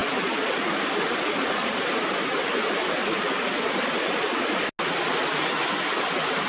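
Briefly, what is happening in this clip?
Small waterfall of water spilling over a rubber irrigation weir.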